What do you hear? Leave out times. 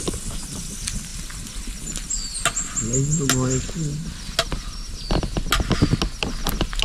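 Wood campfire crackling, with sharp irregular snaps and pops throughout. High, quick chirping trills come in several times.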